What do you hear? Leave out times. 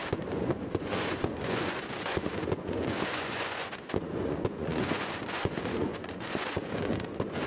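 Fireworks display.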